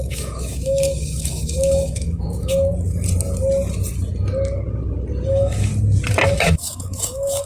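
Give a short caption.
Moss being pulled and torn up from the soil of a pot by hand: rustling and crackling of moss and dry leaves.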